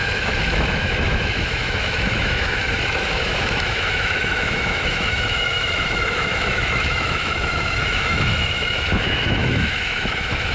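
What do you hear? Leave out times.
Onsra Black Carve belt-drive electric skateboard under way: a steady high whine from its motors and belt drive that drifts slowly up and down in pitch with speed, over a constant low rumble.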